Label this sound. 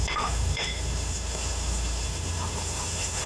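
frying onions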